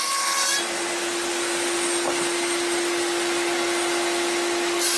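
Router table milling PVC rigid-foam wing ribs: the cutter runs noisily through the foam for about a second and a half, then the motor hums on steadily with nothing against the bit, and the cutting noise starts again near the end.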